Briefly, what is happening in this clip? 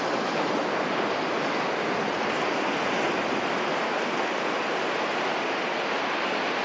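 Ocean surf breaking and washing up the beach, a steady rushing noise.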